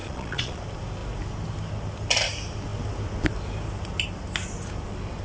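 A quiet room with a steady low hum and a few faint small clicks, plus one short rustle about two and a half seconds in.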